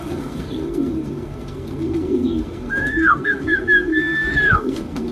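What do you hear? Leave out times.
Domestic racing pigeons cooing continuously.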